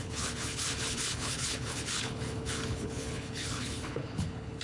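Hands rolling baguette dough back and forth on a marble bench: a soft, swishy rub of palms and fingers brushing the bench, about four strokes a second, weakening after about three seconds. The swish is the sign that the hands are pressing against the bench rather than floating on the dough.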